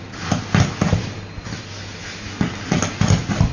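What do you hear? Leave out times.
Hand wire whisk stirring shredded coconut into a thick, wet batter in a bowl: runs of quick scraping and clicking strokes against the bowl.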